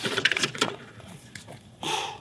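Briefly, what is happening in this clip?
Handling noise as a large snook is held on a boat's gunwale and a circle hook is worked out of the corner of its mouth: a few short scuffs and knocks.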